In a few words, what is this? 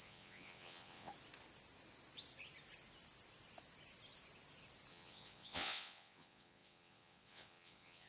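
gunshot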